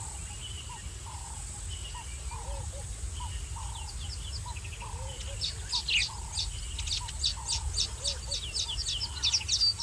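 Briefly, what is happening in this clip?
Night-time bush chorus: a steady high insect drone under repeated short chirping calls and occasional falling whistles.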